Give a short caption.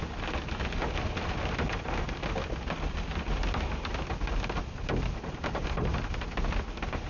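Rain falling on a car, heard from inside the cabin: a steady patter of drops with scattered sharper, louder drop hits.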